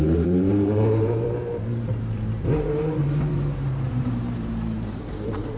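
Kawasaki Z1000 inline-four running on a straight pipe with its exhaust baffle removed, pulling away at low revs: the note rises over the first two seconds, shifts sharply near three seconds in like a gear change, then runs steadily at lower revs.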